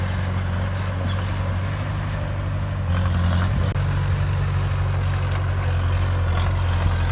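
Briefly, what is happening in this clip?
Small crawler bulldozer's diesel engine running steadily under load while it pushes soil and rocks, with a few sharp metallic knocks from the tracks and blade.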